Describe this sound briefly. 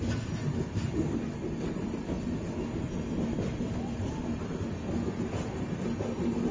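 Puri–Sealdah Duronto Express passenger train running out of the station, heard through an open coach door: a steady rumble of wheels on rail.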